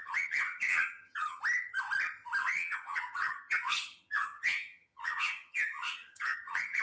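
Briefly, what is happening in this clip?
Cucak emas Papua songbird singing.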